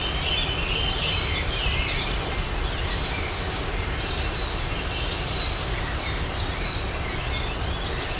Early morning in the garden on the slopes of Jizera Mountains.